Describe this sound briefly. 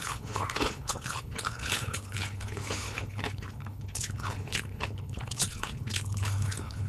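Close-miked biting and chewing of crispy breaded fried chicken wings coated in cheese sauce: dense crunching and crackling of the breading.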